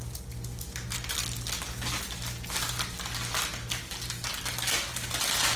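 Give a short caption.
Entlebucher puppies rustling and scrabbling in crinkly bedding material.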